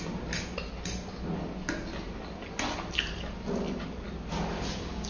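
Close-up wet chewing and smacking of a mouthful of chicken chow mein noodles, heard as a string of short wet clicks, with a fork now and then scraping and clicking on a steel plate. Faint, over a low steady hum.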